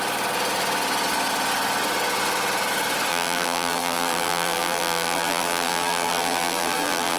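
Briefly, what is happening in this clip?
Small air-cooled generator engine running steadily on natural gas through a gas conversion kit, while the kit's adjustment screw is set for smooth running.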